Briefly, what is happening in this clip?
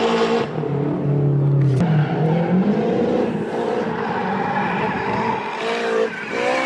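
Nissan S13 Silvia drift car's engine revving hard and falling back over and over as it drifts, its pitch climbing and dropping repeatedly, with the tyres screeching and skidding under it.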